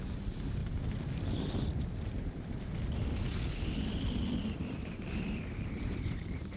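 Wind buffeting the microphone of a camera carried by a skier at speed, mixed with the hiss of skis sliding on packed snow. A faint high whistle slides slowly down in pitch in the second half.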